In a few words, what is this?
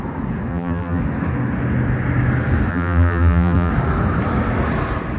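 engine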